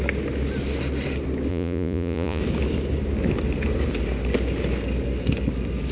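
Wind buffeting an action-camera microphone on an exposed mountain ridge, a steady low rumble, with a few light clicks and scrapes of climbing gear (ice axe, rope and boots) on rock and snow.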